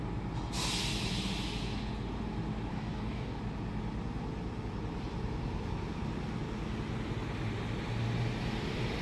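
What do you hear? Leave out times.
Heavy diesel engine of a truck crane running steadily as it hoists a shipping container.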